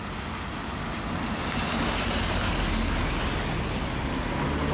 Sound effects > Vehicles
A car passing by from distance on Lindforsinkatu 2 road, Hervanta aera. Recorded in November's afternoon with iphone 15 pro max. Road is wet.